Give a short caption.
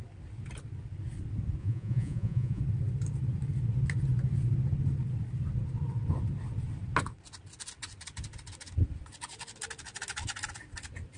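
Hands handling board pieces and a small speaker driver.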